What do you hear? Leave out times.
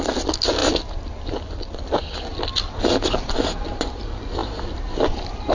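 Close-miked eating.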